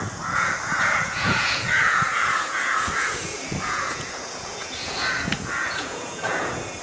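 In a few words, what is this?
crow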